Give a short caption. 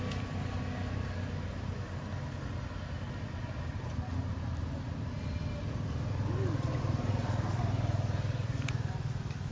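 Motor vehicles passing at a distance.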